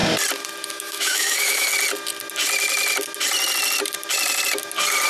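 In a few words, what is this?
sewing machine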